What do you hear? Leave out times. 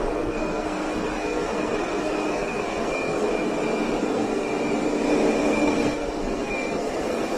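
Ultenic TS1 robot vacuum running steadily as it cleans carpet: an even whir of its suction fan and brushes, with a thin steady high-pitched whine over it.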